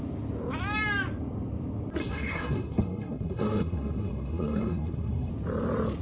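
A domestic cat meowing twice, each call rising and then falling in pitch, followed by three softer, short breathy sounds about a second apart.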